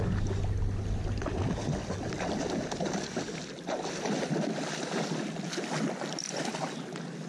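Creek water rushing steadily while a hooked trout is played on a light spinning rod, with scattered clicks and knocks from the rod and reel being handled and splashes from the fish at the surface.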